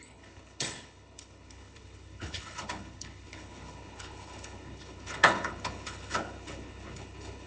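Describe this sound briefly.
Irregular light knocks, taps and scrapes of a loose cut sheet-metal fender section being handled and test-fitted against a Porsche 914's rusted steel body.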